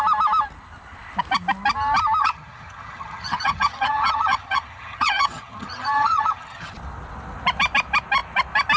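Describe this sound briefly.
Goose honking: fast runs of short honks and clucks, loud and close, repeated again and again with short pauses between runs.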